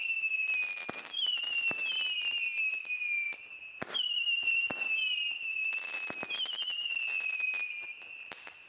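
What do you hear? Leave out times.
Lesli Airdance whistling fireworks lit on both fuses. Shrill whistles follow one another quickly and overlap, each sliding a little down in pitch, mixed with crackling and sharp pops.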